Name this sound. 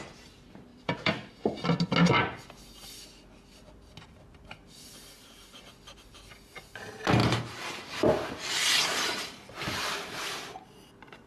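card scraper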